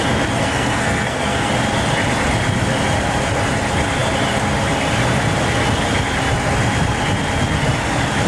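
Fire apparatus diesel engines and pumps running steadily: a continuous loud mechanical drone with a faint constant hum.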